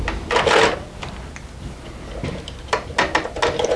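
Plastic clicks and handling sounds from an HP Designjet 500/800 print head carriage as its cover latch is opened and the print heads are pulled out. A short rustle comes about half a second in, and a quick cluster of sharp plastic clicks comes near the end.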